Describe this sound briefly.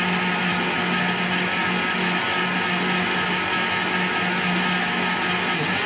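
Electric countertop blender running steadily, blending a thin semolina, yeast and water batter.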